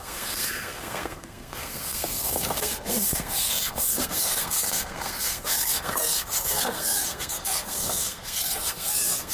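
Long carbon fishing pole being shipped back hand over hand, the sections sliding and rubbing through the hands in a series of irregular rasping strokes.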